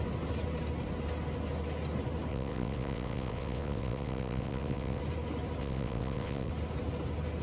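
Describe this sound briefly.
AVR potato harvester, fitted with an onion pickup roll, running as it lifts onions: a steady low engine drone under the running conveyor webs, with a steady whining tone.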